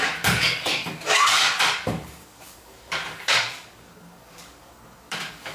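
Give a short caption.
Hard plastic window-slider panels being handled.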